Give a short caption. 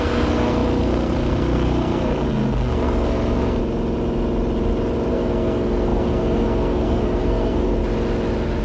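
A 1986 Chevy Suburban's 454 big-block V8, running through 3-inch dual exhaust and heard from inside the cab, pulling under acceleration.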